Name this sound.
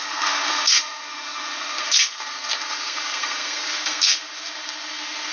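nail gun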